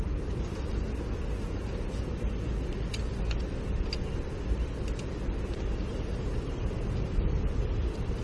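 A steady low rumble with no clear pitch, with a few light clicks and taps scattered through it as fishing rods and gear are handled on the boat.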